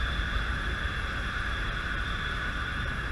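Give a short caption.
Chain-link fence vibrating under a player leaning on it: a steady rattling hiss with a low rumble that fades slowly.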